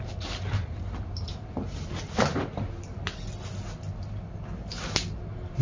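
Scattered rustling and clicking of things being handled, with one sharp click about five seconds in and a short low-pitched sound near the end.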